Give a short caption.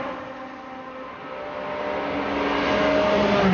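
Ford 3.7-litre V6 engines of Ligier JS P4 race prototypes at speed.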